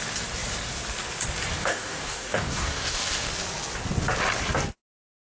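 Bicycles being handled and ridden off: scattered light clicks and knocks over a steady low background noise. The sound cuts off suddenly about four and a half seconds in.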